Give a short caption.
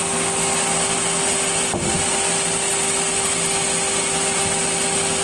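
Log band sawmill running with a steady hum and whine as its band saw blade cuts lengthwise through a log to slice off a board.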